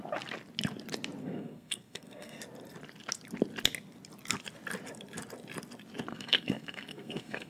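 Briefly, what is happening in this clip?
Close-miked eating of spicy instant noodles: slurping strands in and chewing, with many small wet clicks and smacks of the mouth.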